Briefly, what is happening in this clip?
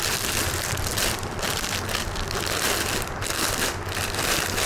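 Crinkling and rustling in irregular bursts as a newly bought kurti is handled and taken out of its packaging.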